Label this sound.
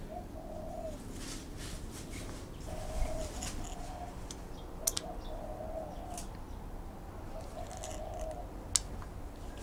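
chicken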